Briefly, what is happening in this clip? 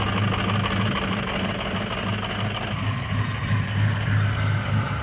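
Straight-piped 2003 Ford F-350 6.0-litre Power Stroke V8 turbo-diesel idling loud just after a cold start.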